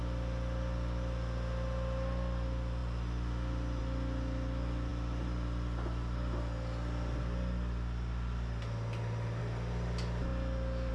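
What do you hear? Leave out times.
Compact track loader's diesel engine idling steadily.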